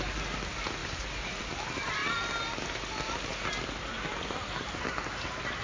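Steady rushing, splashing water noise, with a brief high-pitched rising cry about two seconds in.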